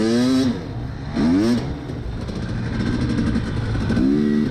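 Husqvarna TE250 dirt bike engine being ridden, its pitch climbing and dropping several times as the throttle opens and closes, with a sharp rise about one and a half seconds in and steadier stretches in between.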